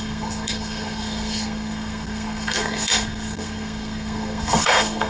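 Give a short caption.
Plastic set square and wooden ruler being moved and set down on a drawing board: a few sharp clicks and taps.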